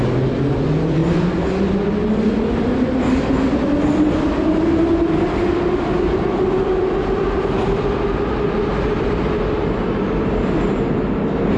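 Metro train pulling out of the station, its electric traction motors whining up in pitch as it accelerates and levelling off about two-thirds of the way in, over the rumble of the running train.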